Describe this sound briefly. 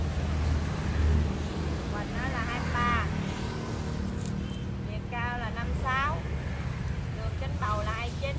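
Short stretches of a woman's voice over a continuous low rumble.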